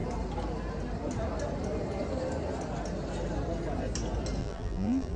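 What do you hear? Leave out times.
Hubbub of a crowded restaurant: many diners talking at once, with frequent short clinks of plates, glasses and cutlery throughout.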